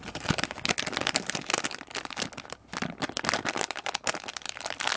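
Foil-lined plastic blind bag of a Hatchimals CollEGGtibles toy crinkling and crackling as it is pulled open and handled by hand, in a rapid irregular run of crackles.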